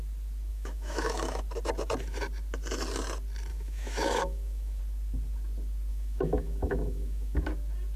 Landratsstraße, Laufen, Deutschland - Violin Builder Carving A Viola
At the violin builder's workshop with two contact mics glued under his working table. Audible: Carving tool, chipped wood, resonating screw clamps, drawing with a pencil.
Recorded with two AKG C411, one panned 100% to L, the other one to R. Attached to RME UC Interface, hooked up with Ableton Live.